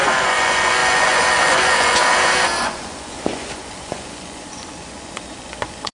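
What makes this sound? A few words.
levelling motor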